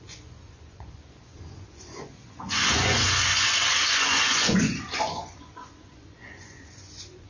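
Bathroom sink tap running for about two seconds, starting about two and a half seconds in and then shut off, with faint small clicks and knocks before and after.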